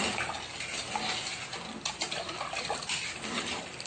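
A spoon stirring grated green papaya in hot water in a stainless steel pot, with scattered clinks and scrapes against the pot.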